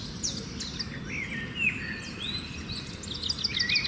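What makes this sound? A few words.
songbird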